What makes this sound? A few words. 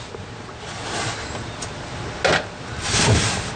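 cordless drill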